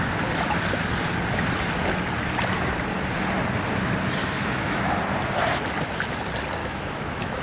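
Steady wind buffeting the microphone over water lapping in open shallow water.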